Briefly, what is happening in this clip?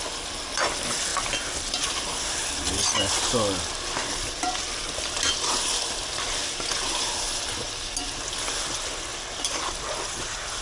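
Curry chicken back sizzling in a metal pot as a metal spoon stirs it.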